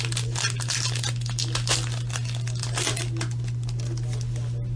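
Foil wrapper of a trading-card pack being torn open and crinkled by hand, a quick run of sharp crackles over the first three seconds that then dies down. A steady low hum runs underneath.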